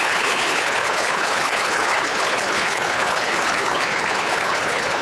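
Studio audience applauding steadily, a dense, even clapping.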